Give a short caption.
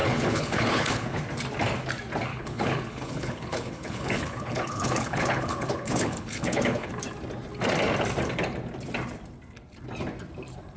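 Toyota Geneo-R electric stand-up reach forklift being driven across a concrete floor: continual rattling and clunking from the truck.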